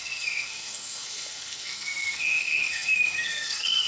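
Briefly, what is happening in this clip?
Several forest birds singing and calling together.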